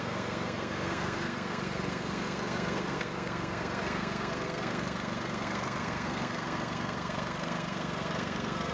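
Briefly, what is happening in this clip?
Troy-Bilt Bronco riding mower's Kohler engine running steadily with the blades engaged, cutting tall grass.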